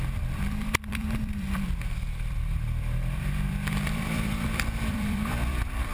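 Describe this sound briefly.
Side-by-side UTV engine running hard, its revs rising and falling again and again as it drives through mud and sand.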